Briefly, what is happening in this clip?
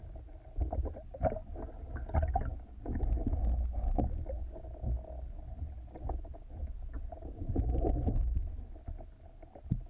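Muffled underwater rumble and sloshing of water around a camera held just below the sea surface.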